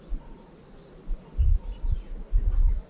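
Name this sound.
bird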